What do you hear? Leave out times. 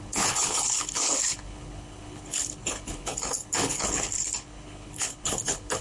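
A metal spoon scraping and scooping gritty cactus mix of pumice, lava rock and grit in a plastic tub, the grit rattling as it is tipped into a small plastic pot.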